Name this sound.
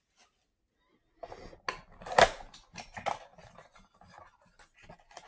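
shrink wrap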